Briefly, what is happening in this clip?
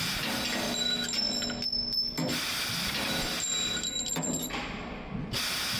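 Laser tube cutting machine cutting a 10 mm stainless steel round tube.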